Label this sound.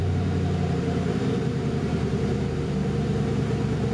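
car engine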